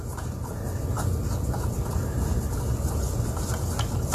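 Small hand screwdriver turning a screw into the plastic housing of an iRobot Braava Jet M6 mopping robot: faint, irregular small clicks, with a slightly louder one near the end.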